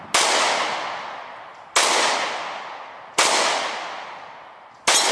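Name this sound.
gunshot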